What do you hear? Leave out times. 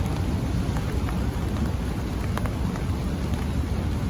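Scattered raindrops tapping on an umbrella just over the microphone as rain begins, over a steady low rumble.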